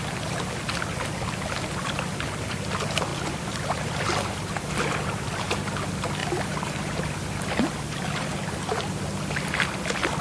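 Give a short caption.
Low, steady engine drone of a large passing ship, with water from its bow wave splashing and lapping.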